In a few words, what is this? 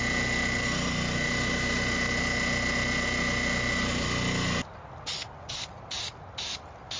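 bench grinder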